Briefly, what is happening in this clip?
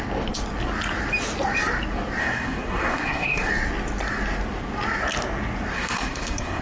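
A person chewing and smacking while eating chicken curry and rice by hand, with many short, irregular clicks of mouth and fingers against a steel plate.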